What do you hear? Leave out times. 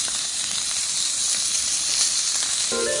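Steaks sizzling on the hot griddle plate of a wood-fired fire pit.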